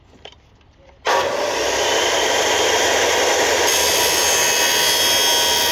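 An electric drop saw (mitre saw) starts up about one and a half seconds in and runs loudly and steadily. About halfway through, its toothed blade comes down into a metal pipe, adding a harsher, higher-pitched cutting noise.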